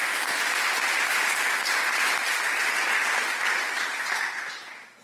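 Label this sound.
applause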